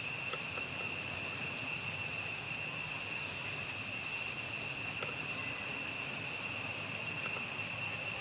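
Steady, high-pitched insect chorus: one unbroken tone with fainter overtones above it, over a low outdoor rumble, with a few faint soft ticks.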